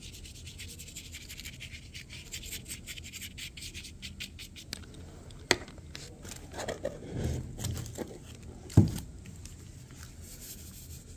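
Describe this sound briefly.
Paintbrush rubbing wet watercolour across paper, a faint scratchy brushing made of fine ticks.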